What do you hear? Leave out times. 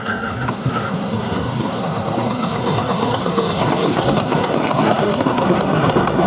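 A 10¼-inch gauge miniature steam locomotive hisses steam as it approaches and passes, growing louder.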